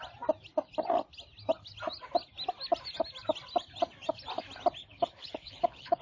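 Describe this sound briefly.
A broody hen clucking in short low bursts over her newly hatched chicks, which peep rapidly and without a break.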